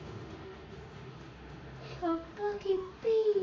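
A young child singing in drawn-out notes. A faint held note comes first, then louder notes from about halfway, and the last one is held and slides down.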